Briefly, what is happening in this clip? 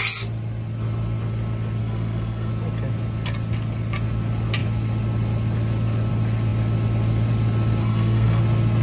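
Bench grinder with a garden tool's steel blade held against the wheel.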